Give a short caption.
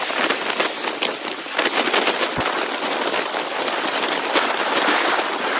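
Rough sea surf breaking and washing over rocks in repeated surges, with a continuous hiss of churning water and spray.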